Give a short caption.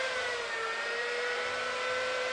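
Makita 82 mm electric hand planer running: a high whine that climbs as the cutter drum spins up and holds steady.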